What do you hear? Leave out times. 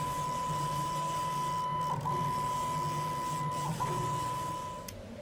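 Stepper motors of a small CNC milling machine driving the table along an axis at a steady rate, giving a steady whine.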